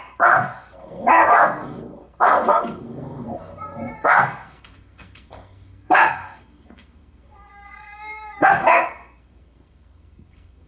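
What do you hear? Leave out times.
Small dog barking hard, over and over.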